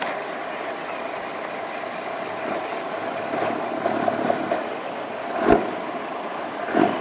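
Scania T580 V8 truck engine running as the truck drives along the road, steady, with a few short louder bursts in the second half. The sound changes near the end.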